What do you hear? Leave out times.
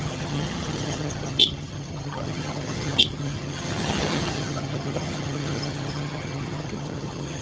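Busy street noise of motor traffic and people in a crowded lane.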